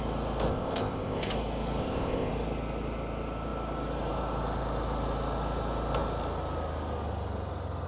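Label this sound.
generator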